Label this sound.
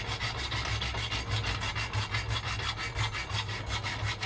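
hacksaw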